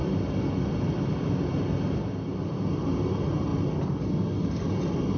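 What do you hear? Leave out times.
Propane burner of a Devil Forge melting furnace running, a loud steady low rushing noise while the metal melts.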